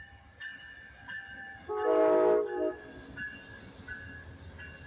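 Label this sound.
train horn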